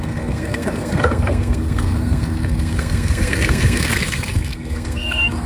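Forklift driving across a yard, a steady low motor hum with tyre noise. Near the end it starts giving short, evenly spaced warning beeps at one high pitch.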